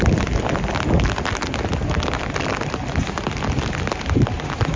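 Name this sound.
street ambience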